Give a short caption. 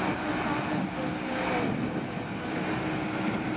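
Outboard boat motor running steadily at speed, with water rushing and splashing and wind on the microphone.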